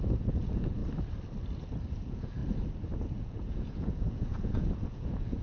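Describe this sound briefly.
Wind buffeting a tablet's microphone while moving along a street, a steady low rumble that flutters in level.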